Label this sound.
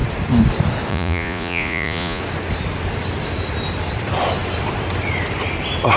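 bird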